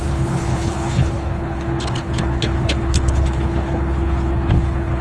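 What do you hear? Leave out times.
Steady low mechanical hum with one constant tone on a bass boat.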